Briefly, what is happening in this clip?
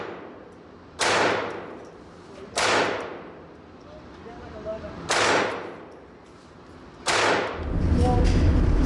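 Ruger Mark IV .22 LR pistol firing about fifteen single shots at an uneven pace, each one echoing in the indoor range.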